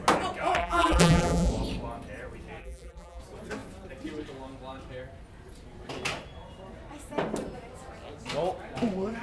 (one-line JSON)
{"title": "Student Center, The College of New Jersey, Pennington Road, Ewing Township, NJ, USA - Game Room", "date": "2014-02-28 17:00:00", "description": "Recording of the chatter in the game room at the TCNJ Stud.", "latitude": "40.27", "longitude": "-74.78", "timezone": "America/New_York"}